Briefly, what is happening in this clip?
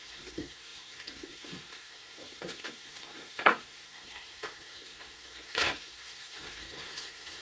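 Pork belly sizzling steadily on a grill plate over a portable gas burner, with occasional sharp clinks and knocks of utensils against the grill and dishes.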